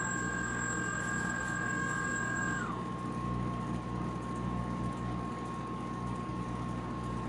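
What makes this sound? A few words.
electric motor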